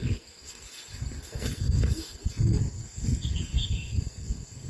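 Wind buffeting the microphone in uneven gusts, over a steady high drone of insects, with a brief chirp about three and a half seconds in.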